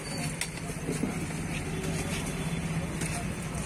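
Roadside street noise: a steady low hum of road traffic with faint voices in the background. Twice, a sharp clink of a steel serving spoon against steel pots, about half a second and just over a second in.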